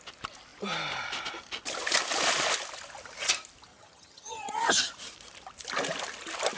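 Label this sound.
water splashing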